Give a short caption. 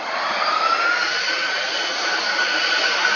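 Airbus A320's twin jet engines spooling up to take-off thrust.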